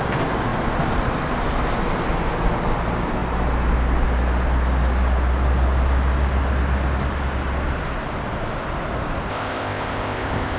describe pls
Soundscapes > Urban
Busy Street No People - Turin
Daytime recording of a busy street taken from a condominium balcony. Recorded with a Zoom H1essential
car, city, day, stereo-recording, street, street-noise, traffic, truck